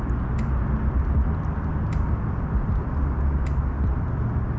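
Steady low outdoor rumble, with a short sharp click about every second and a half.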